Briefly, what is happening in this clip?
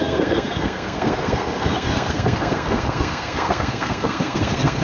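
City road traffic: a steady rumble of passing motor vehicles, among them auto-rickshaws.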